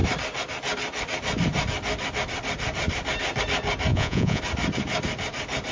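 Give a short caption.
Diamond hone rubbing back and forth over a flintlock rifle's front sight, smoothing out the file marks after the sight was filed down.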